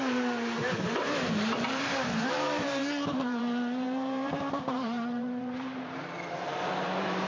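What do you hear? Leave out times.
Rally car engine driven hard on a tarmac stage, its note held high and dipping and climbing again several times with gear changes and throttle lifts.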